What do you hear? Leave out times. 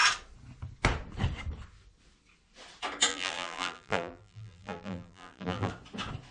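Handling noises: a string of separate knocks, scrapes and rubs as hands work at a barometric draft damper and a galvanized steel flue pipe.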